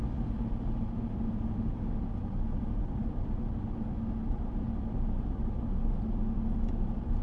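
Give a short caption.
Engine drone and tyre and road noise inside a car's cabin, driving at a steady speed.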